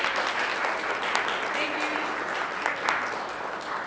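Audience applauding, a dense patter of many hands clapping that begins to thin out near the end.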